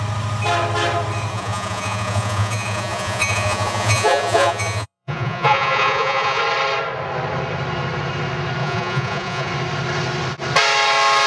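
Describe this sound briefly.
Diesel freight locomotives passing, their engines rumbling under multi-note air horn blasts.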